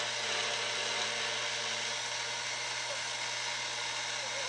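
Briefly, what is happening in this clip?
Excello milling machine running.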